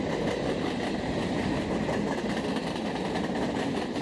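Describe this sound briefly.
Freight train cars (boxcars, tank cars and centerbeam flatcars) rolling past close by: a loud, steady noise of steel wheels running on the rails that holds even throughout.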